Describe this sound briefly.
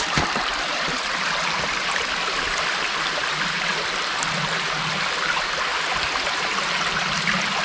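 A stream running over rocks in a steady rush.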